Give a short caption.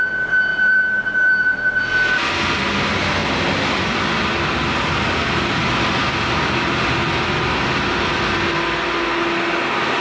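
Haas GR-510 CNC gantry router running.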